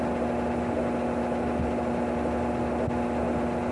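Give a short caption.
Maytag Centennial top-load washing machine running steadily with the lid locked, most likely in its spin: an even motor and drum hum at one unchanging pitch, with a few faint knocks scattered through it.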